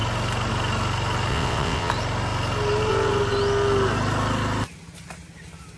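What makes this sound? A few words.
cow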